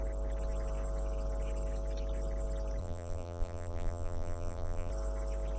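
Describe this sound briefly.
Steady electrical hum: a constant low drone with a few faint steady tones above it, unchanging throughout, and no knocks or other events.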